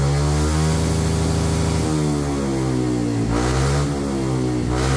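Honda PCX 160 scooter's single-cylinder engine revved hard through a freshly fitted SKR aftermarket exhaust, rear wheel spinning free on the stand; the revs dip and climb again twice. The exhaust is set up to be quiet low down and loud at high revs.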